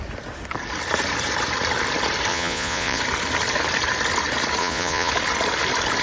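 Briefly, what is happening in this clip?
A small brook spilling in a narrow cascade between mossy boulders onto rocks.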